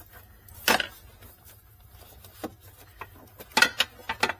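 Sharp knocks and clunks of a car battery being shifted by hand into its tray: one loud knock about a second in, then a quick cluster of knocks near the end.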